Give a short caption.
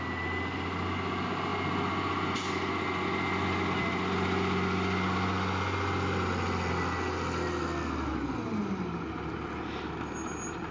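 Rear-loader garbage truck diesel engines. One runs near idle with a brief rev.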